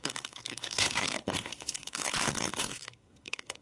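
Foil wrapper of a Topps baseball card pack being torn open at its crimped end and crinkled: dense crackling for about three seconds, then a few separate sharp crinkles.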